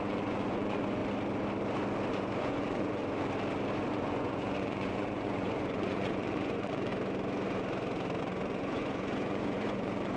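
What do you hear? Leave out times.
Bolens 12 hp lawn tractor engine running loud and steady while mowing through tall brush.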